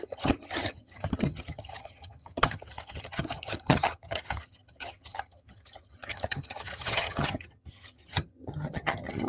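Plastic shrink wrap crackling and tearing as it is stripped off a cardboard trading-card box, with cardboard rustling as the box is opened: a dense run of irregular crinkles and clicks with a few short pauses.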